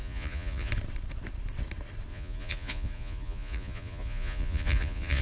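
Wind buffeting the microphone of a camera on a moving bicycle, heard as a steady low rumble. A few sharp clicks and knocks come through it, a pair about halfway and another pair near the end.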